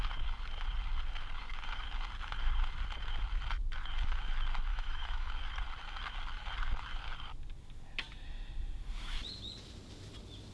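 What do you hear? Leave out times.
Hand-cranked coffee grinder grinding beans.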